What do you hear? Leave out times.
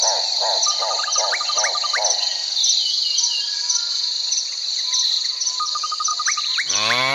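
Cows mooing.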